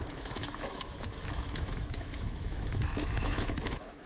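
Mountain bike rolling fast over a rough grass-and-dirt track: a heavy low rumble of wind buffeting the microphone and tyres over the ground, with many sharp rattling clicks from the bike. The rumble drops off sharply about four seconds in.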